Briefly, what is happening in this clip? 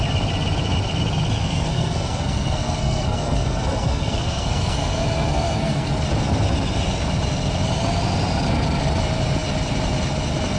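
RC Land Rover Defender scale truck's motor and gears whining as it drives, over a steady rumble, heard up close from on board. The whine drifts up and down in pitch with the throttle.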